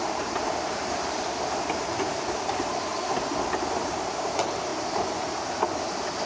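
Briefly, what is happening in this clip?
Steady rush of a fast river running through a narrow rock canyon, with a few faint clicks scattered through it.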